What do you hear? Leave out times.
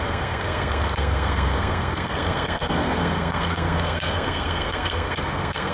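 A laptop motherboard being handled and fitted back into its plastic chassis: scattered clicks and small knocks of board, parts and cables.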